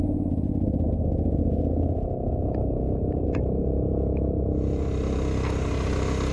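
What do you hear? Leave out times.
Suzuki Burgman 400 scooter's single-cylinder engine running while under way, a steady low rumble mixed with wind and road noise.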